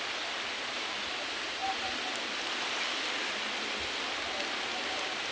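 Steady hiss of rain falling on leaves and surfaces. A short faint high note sounds briefly about one and a half seconds in.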